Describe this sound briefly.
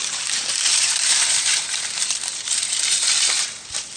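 Dry banana leaves and stalks rustling, crackling and tearing in irregular bursts as a banana plant is cut with a knife and its bunch is handled, with footsteps crunching through dry leaf litter.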